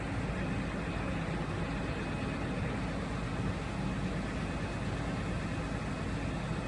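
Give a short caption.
Fire engines running at a steady idle with street noise.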